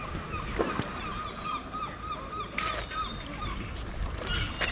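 A bird calling a quick run of short, repeated notes for about two seconds, with a few sharp knocks.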